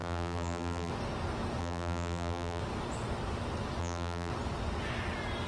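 Steady low outdoor background noise with a few faint, short, high chirps from small songbirds, and a brief burst of twittering about four and a half seconds in.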